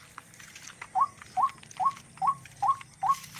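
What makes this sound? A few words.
rail call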